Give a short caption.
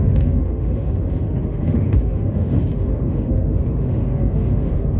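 Car cabin noise while driving: a steady low rumble of engine and tyres on the road.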